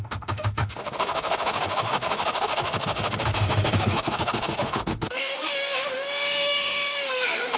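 A saw cutting through a pine board, a loud rapid rasping that stops abruptly about four and a half seconds in. A different sound with several wavering pitched tones follows for the last few seconds.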